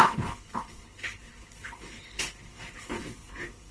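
Kitchen handling noises: a sharp knock just after the start, then a few lighter clicks and rustles as vegetables are lifted off the top of a microwave.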